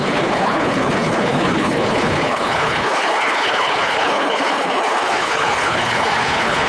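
Class 150 Sprinter diesel multiple unit running slowly into the platform and passing close by: a steady rumble of wheels on the rails with a faint high squeal.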